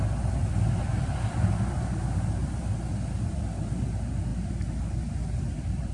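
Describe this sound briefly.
Road train's diesel engine running close by as the rig drives through floodwater over the road, with a steady rush and hiss of water thrown up by its tyres.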